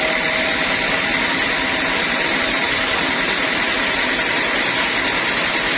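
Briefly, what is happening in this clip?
Band sawmill running steadily, its blade sawing lengthwise through a slab of dry teak, with a steady high whine over the machine noise.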